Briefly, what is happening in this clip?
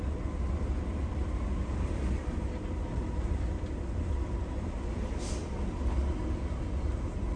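Bus running.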